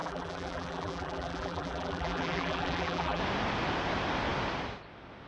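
Steady rushing noise outdoors, growing louder about one and a half seconds in and cutting off abruptly near the end.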